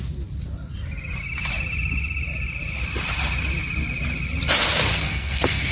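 A steady high-pitched insect trill starts about a second in and keeps going, over a low outdoor rumble. Near the end a brief loud rustle of branches and reeds, then a small click.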